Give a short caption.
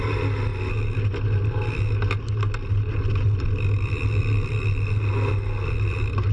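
Mountain bike rolling fast over a dirt trail, heard through a bike-mounted action camera: a steady loud rumble of wind buffeting and tyre on dirt.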